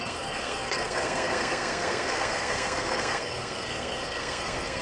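Steady hiss and hum while a steel pipe joint is TIG-welded by hand, with one sharp click about a second in. A faint high steady tone in the noise drops out a little after three seconds.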